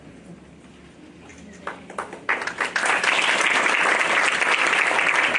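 A few scattered claps about one and a half seconds in, then an audience breaks into steady applause.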